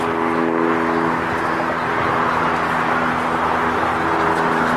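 Two dogs digging and sniffing in dry, rocky soil, their paws scratching and scraping the dirt, over a steady mechanical hum.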